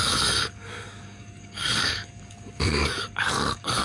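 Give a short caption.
A person snoring in several loud, breathy snores in a row, with short quiet gaps between them.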